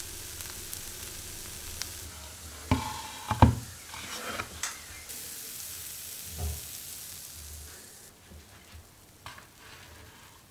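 A slice of bread frying in olive oil in a non-stick pan, with a faint steady sizzle that dies away in the second half. A few sharp knocks and scrapes in the pan come about two and a half to three seconds in.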